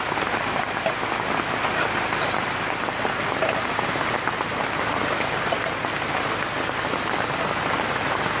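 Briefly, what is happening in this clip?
Heavy rain falling steadily, with scattered sharp ticks of drops or utensils through it.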